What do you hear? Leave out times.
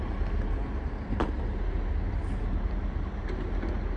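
Diesel engine of a 2TE25KM freight locomotive running with a steady low rumble as the train departs.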